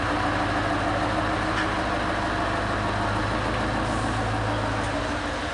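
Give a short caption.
Heavy truck's diesel engine running at low revs as the tractor unit pulls a loaded low-loader trailer slowly past.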